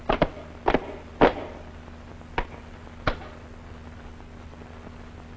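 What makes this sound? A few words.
footsteps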